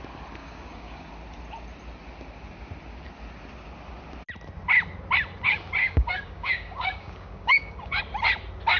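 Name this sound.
dog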